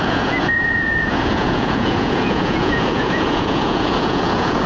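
Ocean surf breaking and washing up the sand in a steady, even rush.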